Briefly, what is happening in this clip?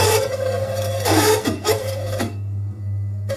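Bench drill press motor humming at low speed while a dull countersink bit chatters and squeals as it cuts into a metal plate.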